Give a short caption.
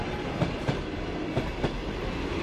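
Passenger coaches of a long train rolling past close by, with a steady rumble and the wheels clicking over rail joints in regular quick pairs of knocks.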